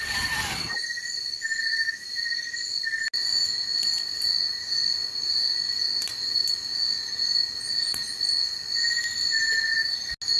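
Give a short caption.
Night chorus of crickets and other insects: steady, high-pitched trilling that keeps on without a break.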